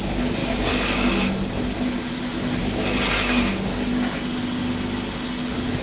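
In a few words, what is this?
sandpaper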